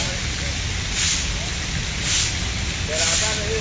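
Short hissing bursts repeating about once a second over a steady low rumble, with faint voices talking near the end.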